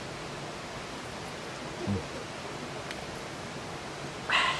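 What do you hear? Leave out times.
A wood fire burning in a campfire brazier: a few faint crackles over a steady, even rushing noise.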